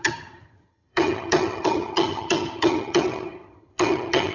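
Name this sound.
mallet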